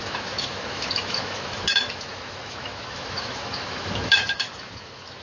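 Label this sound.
frying food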